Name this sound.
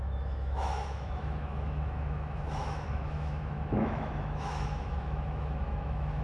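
breathing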